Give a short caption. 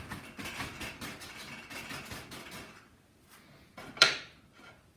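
A paintbrush working oil paint on a stretched canvas.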